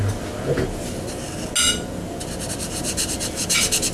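Felt-tip marker nib scratching over paper in quick, short back-and-forth colouring strokes. There is a soft knock at the start and a sharp click about two seconds in.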